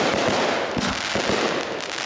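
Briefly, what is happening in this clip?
Aerial fireworks going off in a rapid string of bangs and crackles.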